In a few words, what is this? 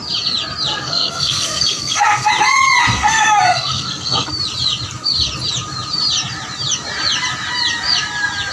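rooster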